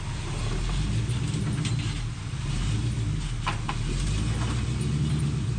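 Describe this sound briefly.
Off-road vehicle engine running at low revs, a steady low rumble that swells and eases as the rock crawler picks its way over boulders.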